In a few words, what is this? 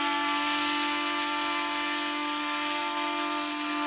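steam whistle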